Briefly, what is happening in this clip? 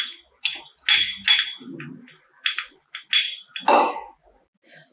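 A wooden spoon scraping and tapping cooked rice out of a small glass bowl into a clear plastic blender cup: a run of light, sharp clicks and taps.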